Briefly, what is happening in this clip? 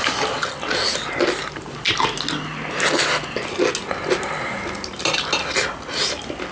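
Close-up eating sounds: wet chewing and lip-smacking as two people eat millet dhido with spicy chicken curry by hand.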